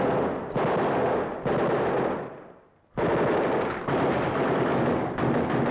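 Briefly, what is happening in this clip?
Several long bursts of automatic machine-gun fire with short gaps between them, each cutting off sharply.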